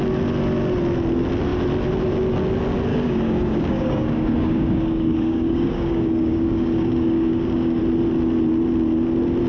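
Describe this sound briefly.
Pure stock V8 dirt-track race car engine heard on board, running at steady high revs.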